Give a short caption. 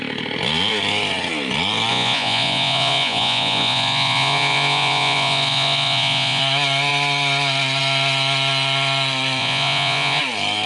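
Large two-stroke chainsaw making the felling back cut in a mahogany trunk, the engine running steadily under load.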